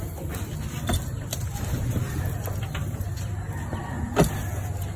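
Steel digging bar being driven into and prying at a termite mound: a few separate knocks and crunches of earth, the loudest about four seconds in, over a low steady background hum.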